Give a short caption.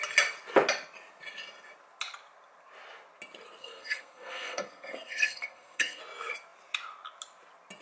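Metal fork clinking and scraping against a ceramic bowl of pasta in irregular taps and clicks.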